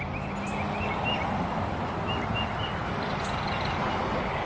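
A bird chirping a rapid run of short, repeated notes over a steady low background noise; the chirping fades out about halfway through.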